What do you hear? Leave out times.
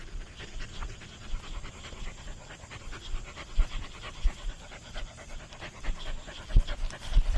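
A dog panting.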